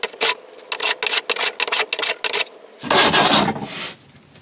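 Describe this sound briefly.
Hand planes shaving oak: runs of quick strokes, each a short dry scraping hiss, come in bursts with brief pauses between them.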